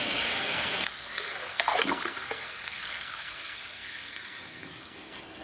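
Water from a bathtub tap pouring into a filling tub, a steady rushing gush that drops to a quieter hiss about a second in. About one and a half seconds in there is a brief, louder splashy burst.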